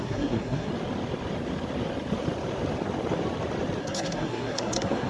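Steady road, tyre and wind noise heard from inside a moving car, with a few faint light clicks about four seconds in.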